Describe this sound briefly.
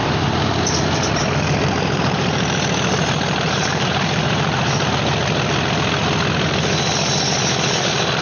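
Class 37 diesel locomotive's English Electric 12CSVT V12 engine working hard under load, heard from the carriages behind along with the train running on the track.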